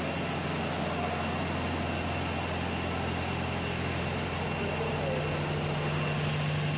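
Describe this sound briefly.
Olive oil mill machinery running: the malaxer, the Amenduni decanter centrifuge and the separator. It makes a steady drone with a constant whine.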